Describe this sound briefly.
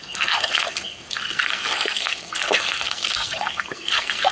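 Shallow stream water splashing and trickling as it is scooped up in cupped hands and poured over the face and legs, in irregular splashes.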